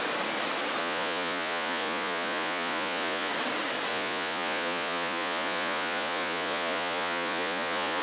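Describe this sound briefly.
Kirowa Woda mountain stream rushing steadily over stones and gravel in a shallow riffle, an even, unbroken rush of water.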